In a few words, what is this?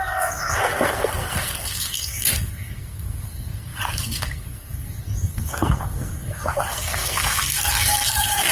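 water splashing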